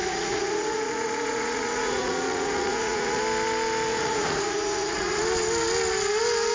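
Electric motors and propellers of an FPV quadcopter whining in flight. Several close pitches shift up and down as the throttle changes, over a low rush of wind on the onboard camera.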